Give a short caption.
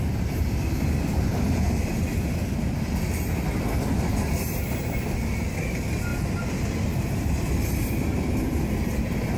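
Freight train cars (covered hoppers, boxcars and tank cars) rolling past close by: a steady rumble of steel wheels on rail with wheel squeal.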